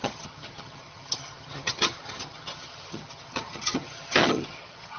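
Plywood board being slid and set into a golf cart's metal battery bay: a series of short knocks and scrapes of wood against the frame, the loudest a longer scrape about four seconds in, over a steady low hum.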